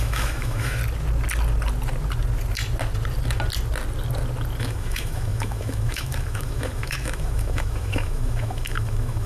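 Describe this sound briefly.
Close-up chewing of egg noodles and pork in soup, with many small wet mouth clicks and smacks, over a steady low hum.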